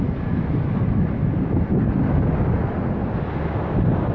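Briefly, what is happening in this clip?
Wind buffeting the microphone in uneven gusts, with a faint steady high whine underneath.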